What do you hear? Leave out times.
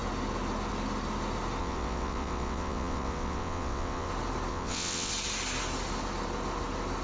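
Chiltern Railways diesel multiple unit idling at a station stop, its engines running as a steady drone.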